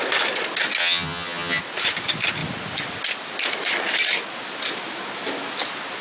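Loose plastic LEGO pieces clicking and clattering against each other as a hand rummages through a pile of them. The clicks come thick and irregular for about five seconds, then thin out to a few faint ones.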